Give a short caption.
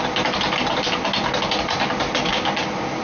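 Typing on a computer keyboard: quick runs of key clicks in several bursts with short pauses between them, over a steady background hum.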